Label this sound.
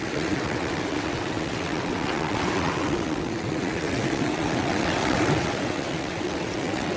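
ocean waves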